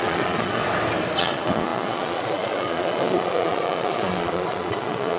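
Radio-controlled scale truck driving, its running noise a steady rumble within the hall's background din, with a few faint short high clicks.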